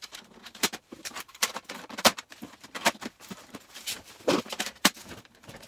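Irregular run of sharp clicks and knocks from the plastic covers and trays of an HP OfficeJet Pro 8710 inkjet printer as it is handled and moved. Faint rustling comes between the knocks.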